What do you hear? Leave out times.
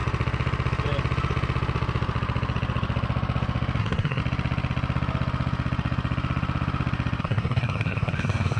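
Coleman CC100X mini bike's 99cc single-cylinder engine running close by with a steady, rapid firing beat.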